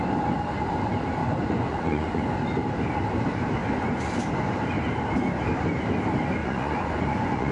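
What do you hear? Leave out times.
209 series electric multiple unit running at a steady speed, heard from inside the leading car: a continuous rolling rumble of wheels on rail with a steady mid-pitched hum.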